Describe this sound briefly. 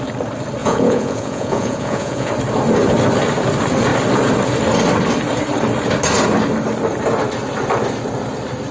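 Dump truck tipping a load of stone: rocks sliding and rattling out of the raised bed onto a pile while the truck's engine runs.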